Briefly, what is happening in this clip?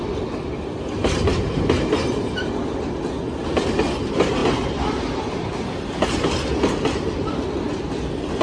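A train rolling past, its wagon wheels clattering over the rail joints in repeated clicks above a steady rumble.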